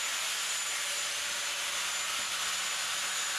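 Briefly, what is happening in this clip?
A hand-held grinder with a cutting disc slices through the rusty sheet-steel cowl of a 1968 Chevy C-10 cab.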